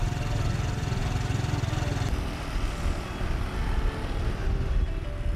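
Motorcycle engine running with wind rumble on the microphone while riding along a road. The low rumble eases a little about two seconds in.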